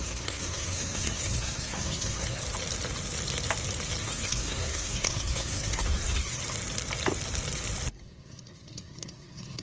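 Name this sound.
frying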